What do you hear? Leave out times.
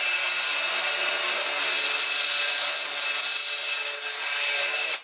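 Milwaukee Fuel cordless drill running under load, its bit cutting into a cast aluminium cover to trim it for clearance: a steady motor whine with grinding noise.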